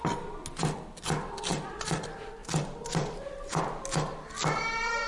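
Chinese cleaver chopping spring onions on a wooden cutting board: about ten sharp knocks, roughly two a second.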